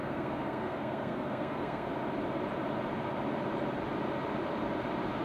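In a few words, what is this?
diesel train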